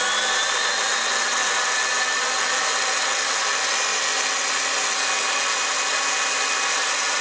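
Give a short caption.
Makita 7-1/4-inch hypoid saw running free with no load on DC power.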